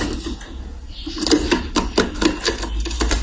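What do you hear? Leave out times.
Caged male black-chinned siskins: irregular bursts of dry clicking and rattling, with faint high twittering notes between them.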